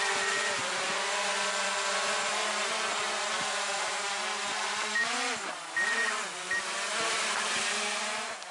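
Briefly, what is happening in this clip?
Small folding quadcopter drone's propellers spinning up and lifting off, a steady buzzing whine.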